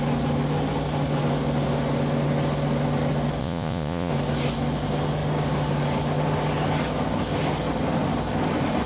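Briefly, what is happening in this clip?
Car engine running at a steady cruise with road and wind noise, heard from inside the cabin.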